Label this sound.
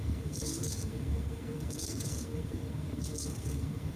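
straight razor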